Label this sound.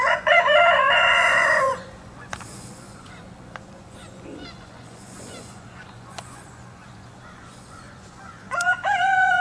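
rooster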